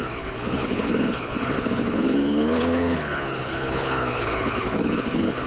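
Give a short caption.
Two-stroke enduro dirt bike engine revving up and down over and over as the throttle is worked while riding.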